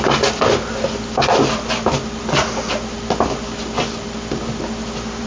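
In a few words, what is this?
cat scratching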